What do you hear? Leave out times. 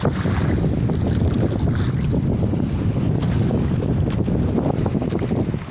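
Wind buffeting the microphone over water washing against the hull of a small outrigger boat, a steady low rush, with a few light knocks on the boat.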